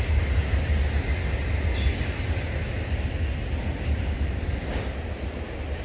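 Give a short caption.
Passing train rumbling steadily.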